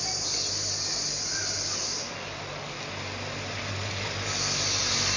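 A motor vehicle engine running steadily with a low hum, joined by two stretches of high hiss, the second louder near the end.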